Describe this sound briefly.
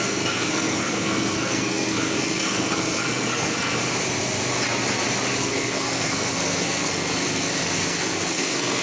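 Snack-pellet processing machinery running: a steady, loud mechanical din with a continuous hum, unchanged throughout.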